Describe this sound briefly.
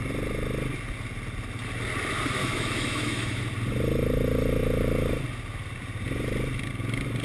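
Quad bike engine running as it is ridden over a dirt track.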